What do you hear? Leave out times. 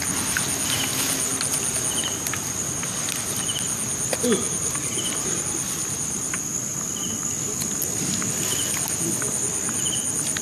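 Insects droning steadily on one high note.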